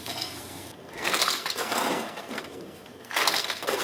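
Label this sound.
ice cubes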